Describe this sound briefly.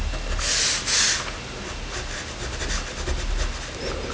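Black Crayola crayon scratching faintly on paper in short shading strokes.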